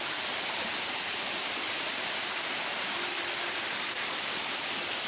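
Waterfall water rushing steadily down a broad, shallow rock cascade.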